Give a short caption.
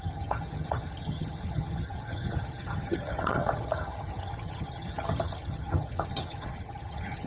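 Wood campfire burning, with scattered crackles and pops over a low steady rumble and a faint steady high-pitched whine.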